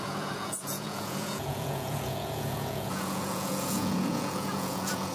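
Belt-driven wood lathe running steadily with a turned wooden hot pot body spinning on it, a steady motor hum under a broad rushing noise. There is a brief dip just under a second in.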